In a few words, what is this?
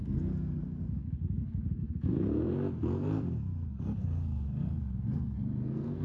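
ATV engine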